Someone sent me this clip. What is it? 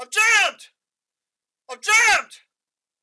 Speech > Solo speech
Soldier Jammed Multiple takes
Multiple Takes of saying Jammed weapon
army, attack, fight, military, war